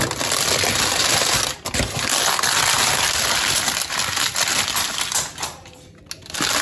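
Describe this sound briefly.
Baking parchment paper crinkling and rustling in loud, irregular bursts as it is handled around a baked loaf.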